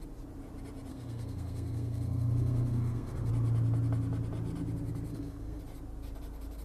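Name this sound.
coloured pencil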